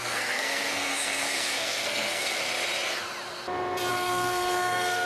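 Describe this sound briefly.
Light clicks and rubbing of hand work on a wooden slab.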